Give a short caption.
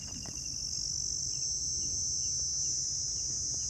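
Insects chirring in a loud, steady, high-pitched chorus.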